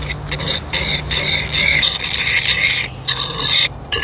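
Metal wire whisk stirring a dry breadcrumb mixture in a bowl: a scratchy rasp of crumbs and wires rubbing against the bowl, in repeated strokes.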